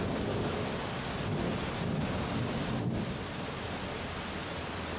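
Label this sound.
thunderstorm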